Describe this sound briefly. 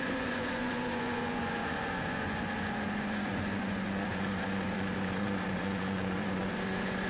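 Suzuki Hayabusa 1300 inline-four motorcycle engine powering a small race car at speed on track, loud throughout, its pitch rising and falling repeatedly as it accelerates out of corners and backs off again.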